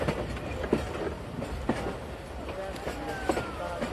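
Train running along the track, heard from on board: a steady rumble with a few sharp clacks of the wheels over rail joints.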